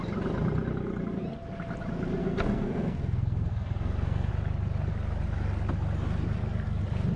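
Outboard motor of a Highfield Sport 390 RIB running at low speed as the boat moves off, with water sloshing along the hull. A single sharp click comes about two and a half seconds in, after which the engine runs steadier and fuller.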